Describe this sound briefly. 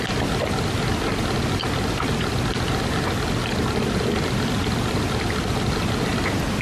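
Close-miked wet chewing and mouth clicks from eating mochi ice cream coated in red bean porridge.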